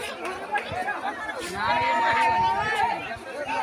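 Crowd of excited villagers talking and shouting over one another, with one long held call about halfway through.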